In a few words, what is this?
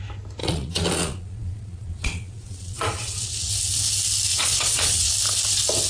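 toy kitchen set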